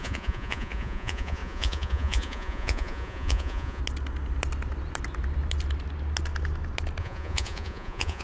echo sounding traffic circle, to find the best reverb.
(SD702, DPA4060)
Maribor, Slovenia, 28 May 2012, ~11:00